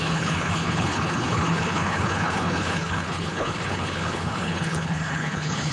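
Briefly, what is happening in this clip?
Maxxi Bimo rice combine harvester running steadily as it cuts standing rice, its engine and machinery making a continuous drone.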